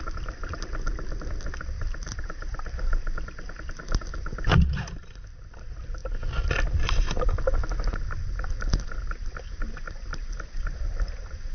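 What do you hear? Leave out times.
Muffled underwater sound picked up by a camera in a waterproof housing: a low rumble of moving water with a faint steady hum, broken by several sharp clicks or knocks.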